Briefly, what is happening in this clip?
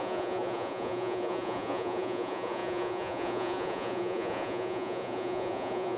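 Master Blaster 4.0 bird blower switched on.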